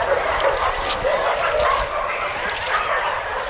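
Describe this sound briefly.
Many dogs barking and yelping at once in a continuous chorus.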